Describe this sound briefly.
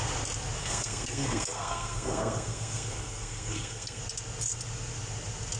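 Socket wrench on water pump bolts being given a final check for tightness: scattered small metallic clicks and clinks.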